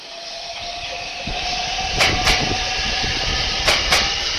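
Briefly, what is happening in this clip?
A JR Central 313-series electric train running along the next track: a steady motor whine that creeps up in pitch, with several pairs of sharp clacks as its wheelsets cross rail joints.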